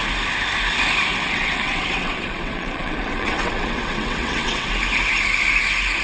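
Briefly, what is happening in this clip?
Go-karts running on an indoor track, heard from a camera on the driver's helmet.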